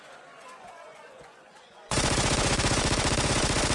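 Sampled machine-gun fire in a dubstep track: after a quiet stretch, a sudden, very loud rapid-fire burst begins about halfway in, with many shots a second.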